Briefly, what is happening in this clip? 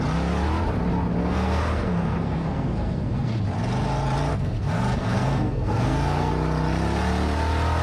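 Tuff truck's V8 engine heard from inside the cab, revving up and down over and over as the throttle is worked on a rough dirt course.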